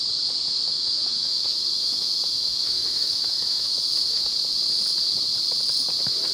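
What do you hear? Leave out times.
Steady, shrill chorus of insects such as crickets or cicadas.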